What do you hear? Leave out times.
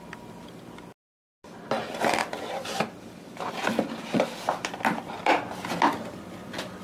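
Paper burger wrappers and a cardboard takeaway box being handled: crinkling, rustling and sharp crackles and taps in two spells.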